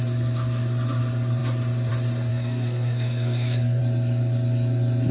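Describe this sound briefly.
Tormek T4 wet grinder's motor running with a steady hum while a knife edge is drawn very lightly across the wet grindstone to take off the burr.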